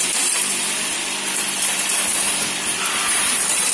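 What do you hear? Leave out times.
ZV 420C popcorn packing machine running, with the bucket elevator and rotary cup filler clattering and clinking.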